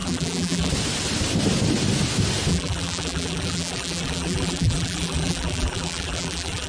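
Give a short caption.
Heavy rain hissing steadily on banana leaves and trees.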